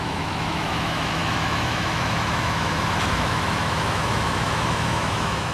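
A vehicle engine idling steadily: an even, low running hum with no revving.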